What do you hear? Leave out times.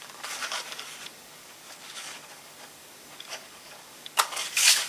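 Scissors cutting through cardstock in several short runs of snips separated by quieter pauses, with the rustle of the card being handled.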